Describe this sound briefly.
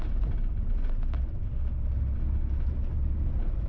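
City bus driving along a winter road: steady low engine and road rumble with frequent rattles and clicks.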